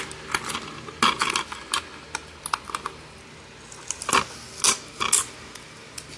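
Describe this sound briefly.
Plastic DVD keep case handled by hand: scattered clicks, taps and light rustles as it is turned and tilted, coming in short clusters with quiet gaps between.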